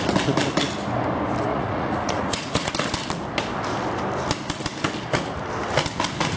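Paintball markers firing: irregular bursts of sharp pops, several shots in quick succession, with short gaps between the bursts.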